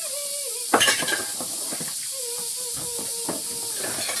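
Pots and dishes clattering and knocking, loudest about a second in, with a couple more knocks near the end, over a steady hiss.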